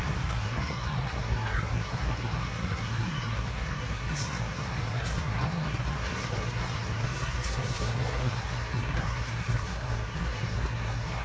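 Steady low rumble of a SEPTA Regional Rail electric commuter train running on the track, heard from inside the passenger car, with a few faint light clicks.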